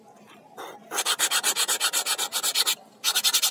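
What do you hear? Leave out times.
Sandpaper rubbed by hand along an old wooden knife handle.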